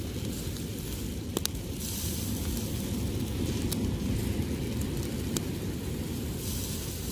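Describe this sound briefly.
Meat sizzling and crackling over a charcoal grill.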